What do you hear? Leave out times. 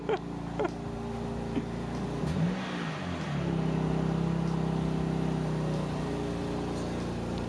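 BMW N52 inline-six engine running through a decatted exhaust, its secondary catalytic converters hollowed out and the valved muffler open. It idles steadily.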